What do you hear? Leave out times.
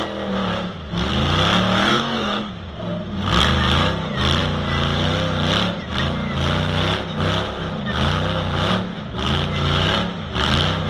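Rock-crawling buggy's engine running low and steady.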